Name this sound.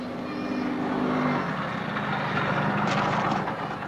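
moped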